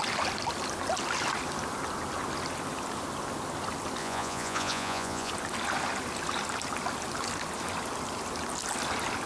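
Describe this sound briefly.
Small lake waves lapping and splashing irregularly against the shore, with soft trickling between the splashes.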